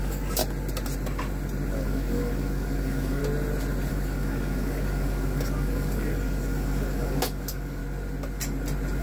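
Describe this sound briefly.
Steady low background hum of a busy food stall, with a few sharp clicks of steel tongs against stainless-steel food trays.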